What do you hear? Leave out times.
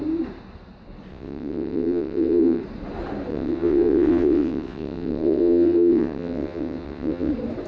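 Domestic racing pigeons cooing, many low overlapping coos one after another.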